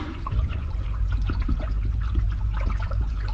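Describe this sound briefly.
Water draining through a pipe with many small drips and ticks over a steady low pump hum.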